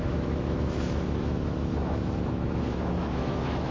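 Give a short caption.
Touring motorcycles cruising at highway speed: a steady low engine rumble with wind buffeting the microphone.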